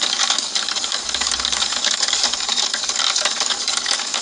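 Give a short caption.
Steady rain on a window pane: a dense, even stream of quick raindrop taps over a soft hiss.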